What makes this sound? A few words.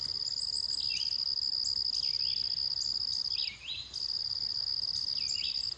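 insect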